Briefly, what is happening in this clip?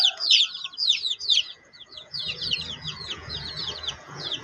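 Flock of young chicks peeping continuously.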